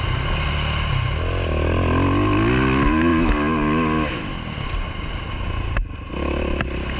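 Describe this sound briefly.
Motocross dirt bike engine being ridden hard, revving up and dropping back over and over as the throttle opens and closes. Heard from the rider's helmet camera, with a few sharp knocks along the way.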